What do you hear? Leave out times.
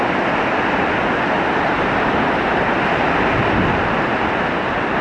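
Small Baltic Sea waves breaking and washing onto a sandy, stony shore in a steady surf wash, with wind buffeting the microphone now and then.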